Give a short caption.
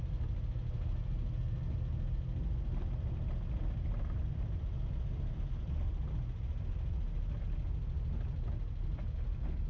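Inside-the-cab sound of a 1984 Daihatsu Hijet 1000 on the move: its three-cylinder engine running steadily under a constant low road rumble. A brief louder burst of noise comes late on.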